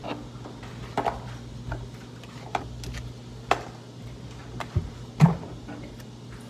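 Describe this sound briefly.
Papers being gathered and a canvas tote bag being packed on a wooden desk: irregular paper rustling, soft handling noises and knocks.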